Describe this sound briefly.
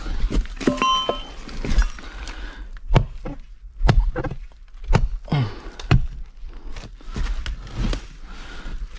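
Small pickaxe chopping at tree roots around a rock.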